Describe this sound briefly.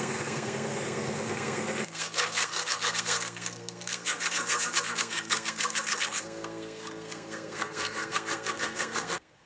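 A small benchtop metal lathe spins a steel rod while it is worked with tooling and an abrasive pad held by hand.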